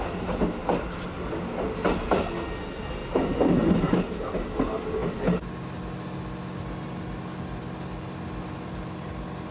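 Passenger coach of a steam-hauled train rolling over rail joints and points, with irregular clanks and knocks. About five and a half seconds in this gives way to a steady droning hum: the coaches' own onboard generator running to power the air conditioning.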